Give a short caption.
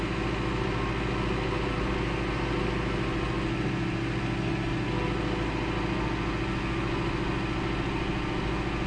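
Diesel engine of a John Deere 4066R compact tractor running steadily as it drives with a propane tank on its front loader.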